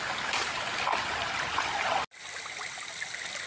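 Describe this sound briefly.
Stream water rushing over snags and shallow rapids, a steady even noise.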